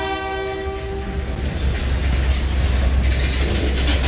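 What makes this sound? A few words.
freight train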